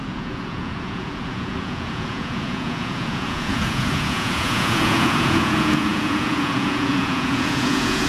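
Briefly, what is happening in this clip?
A rubber-tyred Paris Métro Line 14 train pulls into the station, growing louder as it comes in, and brakes with its whine falling in pitch.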